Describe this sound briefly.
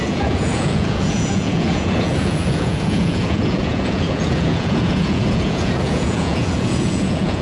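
Freight train wagons rolling past, a steady loud rumble of steel wheels on the rails with clickety-clack over the rail joints. A faint high wheel squeal comes in now and then.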